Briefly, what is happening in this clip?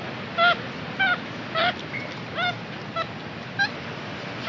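White-faced capuchin monkeys calling.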